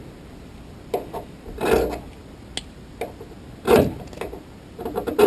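Ferrocerium fire steel rod scraped hard along the sharp back edge of a Swiss Army knife's saw blade: a series of short rasping strokes at irregular intervals, the loudest about three and a half seconds in.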